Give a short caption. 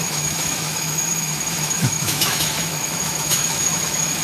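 TPU membrane laminating machine running: a steady hum from its geared drive motors and rollers.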